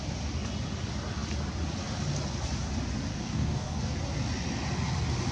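Steady low rumble with a fainter hiss above it, unbroken and even in level, with no animal calls.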